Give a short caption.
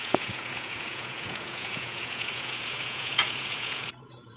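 Breaded shrimp deep-frying in hot oil in a pot: a steady sizzle that grows a little louder.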